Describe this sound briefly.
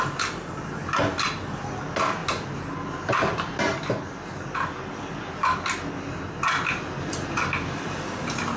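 Hand-held lever-type sev press being squeezed over and over as besan dough is pushed through its die.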